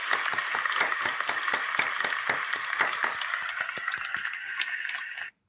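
Applause heard through a video call: a dense, steady patter of hand claps that cuts off abruptly near the end.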